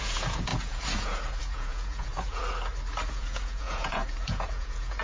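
Gear being handled and shifted inside an armored vehicle's crew compartment: rustling, with scattered knocks and clicks and a busier clatter near the end, over a steady low hum.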